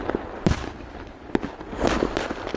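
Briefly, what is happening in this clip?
Many fireworks rockets and firecrackers going off: sharp bangs at irregular intervals.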